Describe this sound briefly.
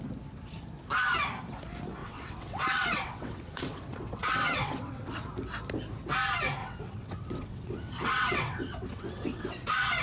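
Domestic fowl calling.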